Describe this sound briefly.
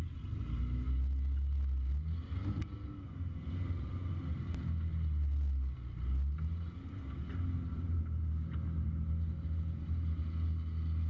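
Suzuki Samurai's engine running at low revs while crawling off-road, the pitch rising and falling with the throttle, with scattered knocks and rattles from the body and suspension over the bumps.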